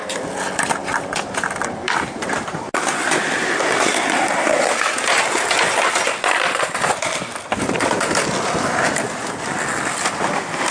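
Skateboards on concrete and a park bench: wheels rolling, boards clacking on landings and pops, and trucks grinding and scraping along the bench. A dense stretch of scraping and clatter runs from about three to seven and a half seconds in.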